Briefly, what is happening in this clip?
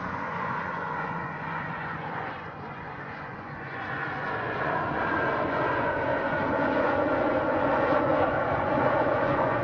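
Gulfstream G550 business jet's Rolls-Royce BR710 turbofans on landing.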